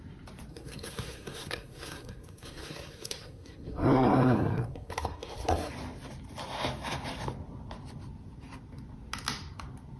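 Hands handling a mesh-band watch, its paper tag and its presentation box: rustling and crinkling, with one much louder rustle about three and a half seconds in, and light knocks near the end as the lid is fitted onto the box.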